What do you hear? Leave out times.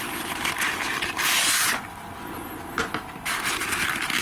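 A paper wrapper crinkling and rustling as it is unfolded from around a valve, with handling of the old cardboard box.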